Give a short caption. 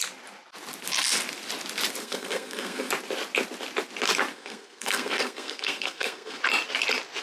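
Close-miked chewing and biting of cream-filled waffles: a dense run of small wet mouth clicks, smacks and soft crunches, with a few louder bites.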